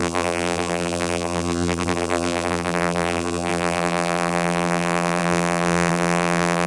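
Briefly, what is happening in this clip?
Model airplane's O.S. 40 glow engine and propeller running in flight, heard from the onboard camera with airflow noise.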